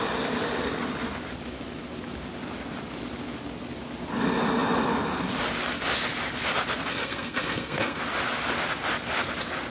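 Breathing of a person holding a seated forward fold, two long breaths, then rustling and small clicks as she shifts her body and hands on the yoga mat, with one sharp click about 7.5 seconds in.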